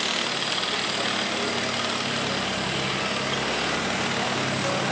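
A steady engine drone cutting in abruptly a moment in, heard outdoors over a crowd's background noise.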